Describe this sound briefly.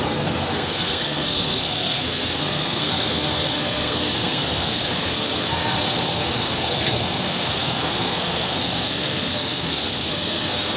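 Twin-shaft paddle dryer running, its paddle shafts turning.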